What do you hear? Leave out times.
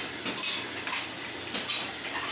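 Metal clinks and taps of a wire-mesh strainer and utensils against a large aluminium pot of boiling soba noodles.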